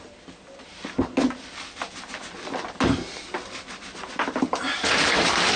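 Bare hands crumbling and stirring peat-based potting substrate in a plastic bucket: a dry, crumbly rustle with a few knocks against the bucket, the rustle growing loudest near the end.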